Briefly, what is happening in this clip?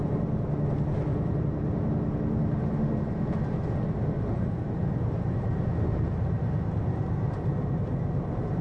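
Hino QKG-LV234N3 city bus running, its diesel engine and road noise heard on board.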